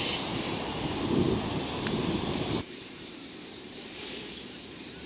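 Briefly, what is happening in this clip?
Chiki flat wagons loaded with long rails rolling past: a steady low rumble of wheels on track.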